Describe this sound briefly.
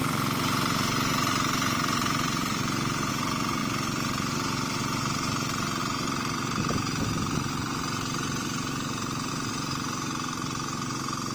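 Yamma 12 hp engine of a turtle-type hand tractor running steadily under load as the tiller works through deep paddy mud.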